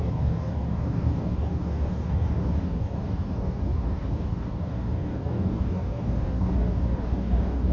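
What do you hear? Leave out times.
Inside a lorry cab on the move: the steady low rumble of the HGV's diesel engine together with road noise.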